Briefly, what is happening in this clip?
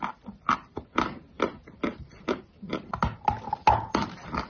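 Chalk being bitten and chewed close to the microphone: dense, irregular crunches throughout.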